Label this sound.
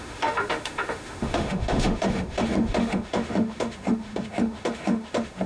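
ratchet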